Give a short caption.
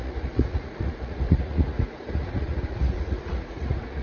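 A double-cut carbide burr pressed and rolled by hand over a modelling-clay dome on a paper pad: faint, irregular, dull low bumps and rubbing.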